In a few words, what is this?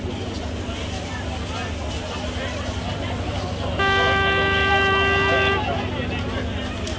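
horn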